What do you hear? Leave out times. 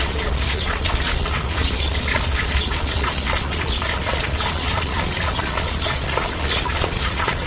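Small fountain flowing gently into a little pond: a steady, even trickle and splash of water.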